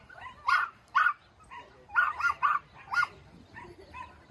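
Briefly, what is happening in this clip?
Dogs barking at each other through a chain-link fence.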